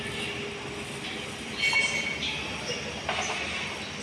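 Steady background noise of a packed crowd, with indistinct voices and movement, a brief high-pitched sound about two seconds in, and a short knock a little after three seconds.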